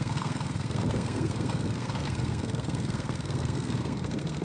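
Small motorcycle engine running steadily at low speed, with an even pulsing beat.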